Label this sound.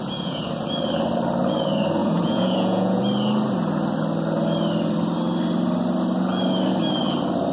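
vehicle engine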